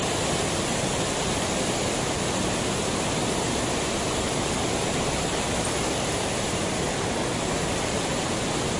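Steady rushing noise of running water, even and unbroken, with no distinct events standing out.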